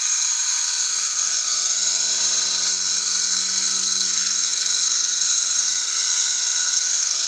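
Single-bucket milking machine's vacuum pump unit running steadily: an even high-pitched hiss over a low, steady hum.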